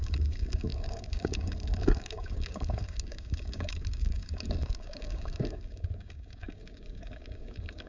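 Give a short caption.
Water heard through an underwater camera while snorkeling: a muffled, steady low rumble of water moving around the submerged housing, with scattered short clicks and crackles.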